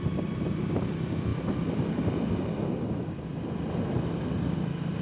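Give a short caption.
Steady engine hum and road noise from the vehicle carrying the camera as it travels along a paved road, with wind rushing over the microphone.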